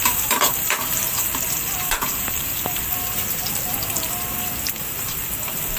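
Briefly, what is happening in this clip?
Sliced garlic and onion sizzling in hot oil in a wok.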